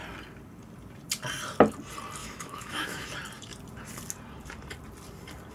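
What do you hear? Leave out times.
Close-miked eating sounds: soft chewing and small wet mouth clicks.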